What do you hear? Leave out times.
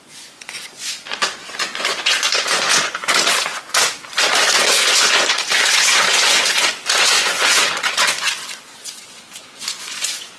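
Rustling and crinkling of plastic pouches and fabric as toiletries and clothes are handled and packed into a suitcase.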